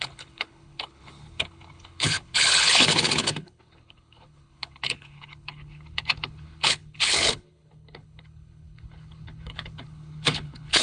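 Cordless drill/driver with a socket bit running in the mounting bolts of a new ATV rectifier/voltage regulator, in three bursts: a long one about two and a half seconds in and shorter ones later, between light clicks and knocks of tool handling.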